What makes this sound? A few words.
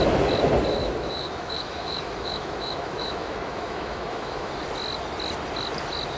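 cricket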